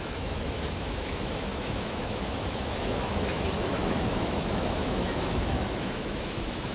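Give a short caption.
Steady rushing of falling water from a partly frozen waterfall, running on without a break.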